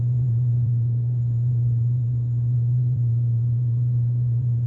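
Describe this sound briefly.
Airliner engines at takeoff power heard from inside the passenger cabin during the takeoff and climb: a loud, steady low drone over a rumble.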